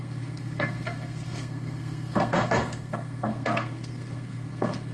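Wooden spatula knocking and scraping against an aluminium pot while stirring rice being sautéed, with a cluster of the loudest knocks about two and a half seconds in, over a steady low hum.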